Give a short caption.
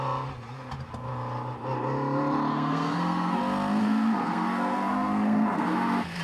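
Renault Clio RS Cup race car's four-cylinder engine revving hard and falling back over and over as the car brakes and accelerates through cone chicanes.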